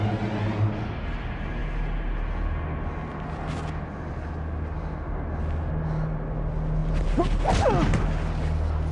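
A low, sustained drone of a dramatic TV underscore. About seven and a half seconds in comes a sudden loud burst with a short vocal cry or grunt.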